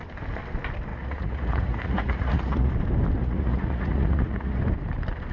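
Wind buffeting a helmet-mounted camera's microphone as a mountain bike descends a rocky dirt trail at speed, with a loud low rumble and scattered short knocks and rattles from the bike and tyres over the stones.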